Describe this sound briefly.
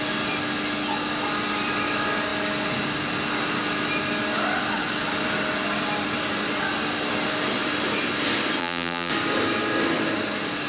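Small five-axis CNC router's spindle running steadily as it carves a head-shaped bust, a continuous whine with several steady tones.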